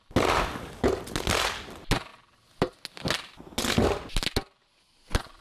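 Firecrackers going off: a run of sharp bangs and cracks, some in quick clusters, between short rushes of noise.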